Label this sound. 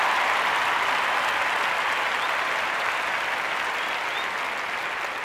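applause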